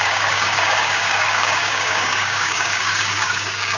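Hot cooking oil sizzling around a mound of yogurt just added to the pan with cumin seeds and ginger-garlic paste. It is a steady hiss that eases slightly toward the end.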